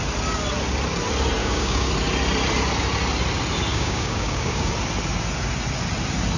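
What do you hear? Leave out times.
Steady road traffic noise: a low rumble of cars and motor scooters going by.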